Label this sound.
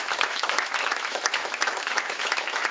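applause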